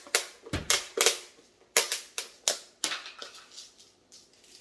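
Sliced bitter melon crunching and clicking as it is squeezed and rubbed with salt by hand, a step that draws out its bitterness. About a dozen sharp crunches come quickly in the first three seconds or so, growing fainter, then stop.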